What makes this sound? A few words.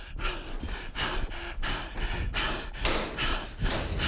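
breathing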